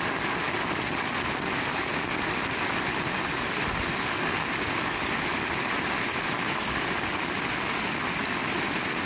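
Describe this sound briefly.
Heavy rain falling steadily, a dense even hiss.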